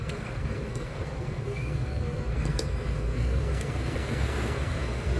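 A low, steady background rumble, with a few light clicks as a metal handle and its small plate are set against an aluminium pressure-cooker lid.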